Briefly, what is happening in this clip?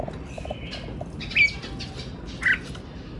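Male red-whiskered bulbul in a cage giving short, sharp notes with pauses between them.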